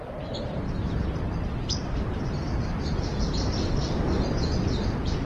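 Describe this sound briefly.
Birds chirping.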